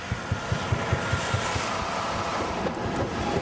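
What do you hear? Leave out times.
Transrapid 09 maglev train passing on its elevated guideway.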